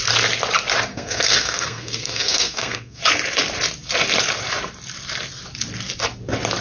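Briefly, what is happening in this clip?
Hands kneading and squeezing a big mass of slime mixed with foam beads.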